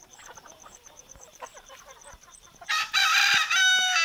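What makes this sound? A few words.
rooster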